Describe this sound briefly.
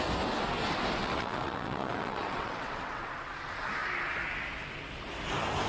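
Sea waves breaking and washing up the beach.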